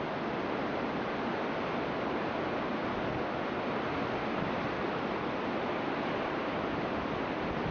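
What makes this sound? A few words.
rushing noise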